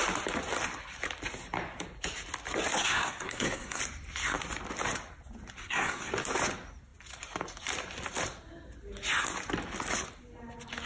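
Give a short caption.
Pages of a spiral-bound sketchbook being turned by hand: stiff paper rustling and crinkling in a series of swishes, with short pauses between page turns.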